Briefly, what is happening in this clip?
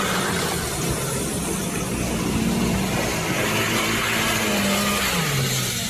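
Honda CR-V engine revving hard as its wheels spin in deep mud.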